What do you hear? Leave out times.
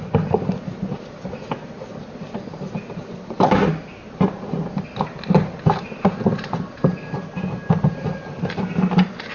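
Irregular knocks, taps and clatter of hard objects being handled.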